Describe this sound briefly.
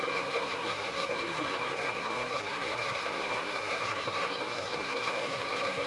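Milling machine running a boring head, its boring bar cutting the cast-iron end boss of a milling vise to open the screw hole for a bush.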